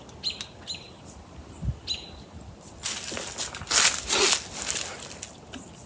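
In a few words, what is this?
footsteps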